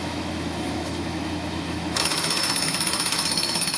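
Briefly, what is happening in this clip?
Hydraulic breaker on a Bobcat MT52 walk-behind mini track loader hammering concrete in a rapid, continuous pounding.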